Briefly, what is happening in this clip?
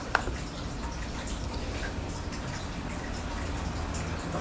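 Mod Podge glue poured from a small plastic tub onto paper scraps.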